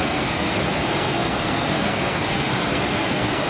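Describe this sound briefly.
Steady rush of a fast-flowing river, an even noise that holds without a break.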